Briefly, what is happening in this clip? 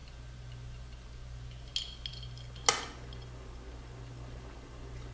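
Computer and hard drives running during a disk benchmark, with a steady low hum.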